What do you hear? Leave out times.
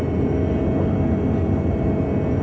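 MAN NG 273 T4 articulated city bus's LPG engine running steadily, with a faint whine that holds one pitch and wavers only slightly.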